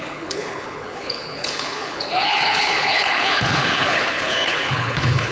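A volleyball bouncing with dull thuds on a hardwood sports-hall floor, mostly in the second half, mixed with players' shouted calls. The sounds echo in the large hall.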